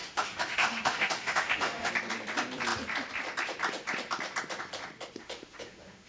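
Audience applauding, a dense patter of hand claps that starts suddenly and thins out near the end.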